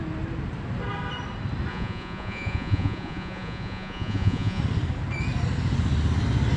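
Outdoor ambience: a steady low rumble that grows louder near the end, with a bird giving a short high call about every second and a half.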